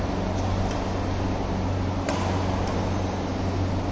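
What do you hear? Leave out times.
Steady low mechanical hum, with a few sharp taps of a badminton racket striking a shuttlecock.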